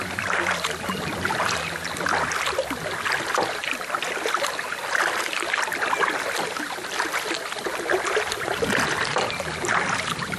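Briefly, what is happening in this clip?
Paddle strokes splashing and water sloshing along the hull of a solo canoe under way.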